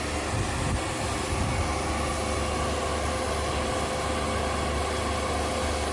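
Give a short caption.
Pressure washer running steadily, its pump motor humming under the hiss of the high-pressure jet blasting grime off patio paving slabs.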